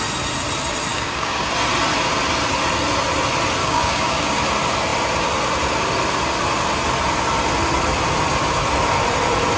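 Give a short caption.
Homemade band sawmill cutting through a teak log: the blade runs with a steady hiss and squeal.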